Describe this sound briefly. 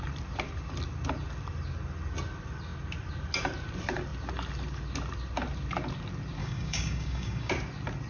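Chopsticks stirring green beans in a stainless-steel pot of hot water, making scattered light clicks and taps over a steady low hum.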